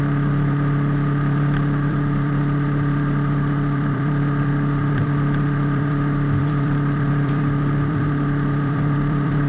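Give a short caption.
Kawasaki ER-6F's parallel-twin engine running at steady revs while the motorcycle is ridden, a constant drone that holds one pitch throughout.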